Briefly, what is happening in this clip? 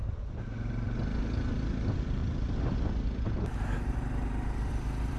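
Riding noise from a moving motorcycle: a steady low rumble of engine and wind on the microphone.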